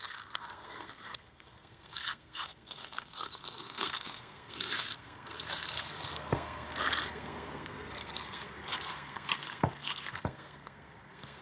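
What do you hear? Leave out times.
Raw beef liver being worked by hand on a wooden cutting board, its thin outer membrane peeled away.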